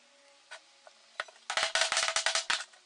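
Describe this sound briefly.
Hand work on rough pallet-wood boards.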